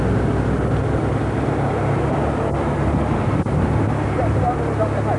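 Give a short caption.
Heavy lorry's diesel engine running at low revs under load.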